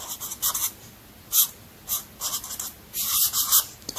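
A black felt-tip pen drawing on squared notebook paper: faint, short strokes of the tip across the page at irregular intervals.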